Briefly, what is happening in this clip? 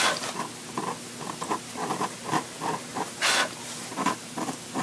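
A knife blade scraping old paste residue off a paper book page: faint, quick scratching, with three louder short hissing strokes spread through.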